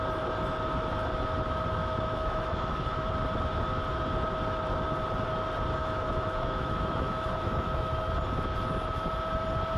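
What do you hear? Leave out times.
Monosem NC pneumatic planter being pulled through the field while sowing: its tractor-PTO-driven vacuum fan gives a loud, steady high whine over the constant rumble of the tractor and the planter running over the soil.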